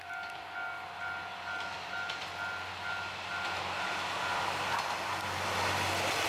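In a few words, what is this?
crossing alarm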